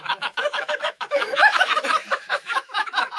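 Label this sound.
laughter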